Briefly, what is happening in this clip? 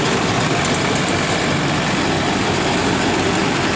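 Tractor-mounted combine harvester, a Sonalika WorldTrac 60 2WD tractor's diesel engine driving a Vikas combine attachment, running steadily under load as it cuts and threshes a standing grain crop; a loud, even mix of engine drone and clattering harvester machinery.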